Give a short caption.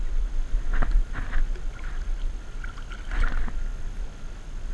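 A hooked Australian bass splashes and thrashes at the surface beside a kayak and is scooped into a landing net.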